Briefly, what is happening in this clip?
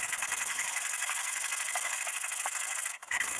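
Flat hand file rasping across a steel knife blade's bevel in steady strokes, with a few short breaks.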